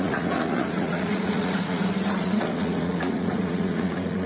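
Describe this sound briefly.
Hitachi Zaxis hydraulic excavator's diesel engine running steadily as its pulverizer attachment crushes concrete walls.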